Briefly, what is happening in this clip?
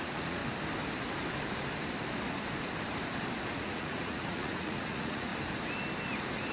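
Steady rush of whitewater river rapids.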